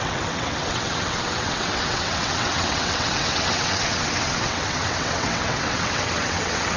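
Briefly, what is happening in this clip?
Artificial rock waterfall pouring and splashing into a swimming pool: a loud, steady rushing hiss.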